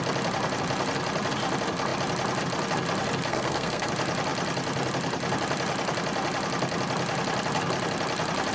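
Singer 66 treadle sewing machine running at a steady, fast stitch rate, its needle stitching through a padded quilt during free-motion quilting.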